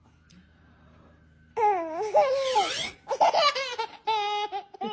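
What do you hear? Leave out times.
A baby laughing heartily in long runs of laughter, ending in a rapid string of short laughs.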